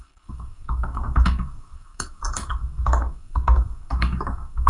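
Typing on a computer keyboard: after a brief pause, an uneven run of keystrokes about three or four a second, each a short click with a low thud.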